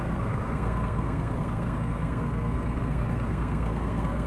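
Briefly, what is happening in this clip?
1987 Ford F800's 7.8-litre inline-six diesel idling steadily, heard from beneath the truck.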